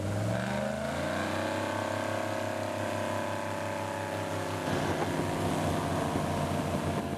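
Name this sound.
airboat engine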